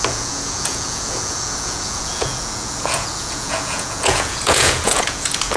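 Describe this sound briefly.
A sheet of vinyl wrap film rustling and crinkling in several bursts as it is handled and measured.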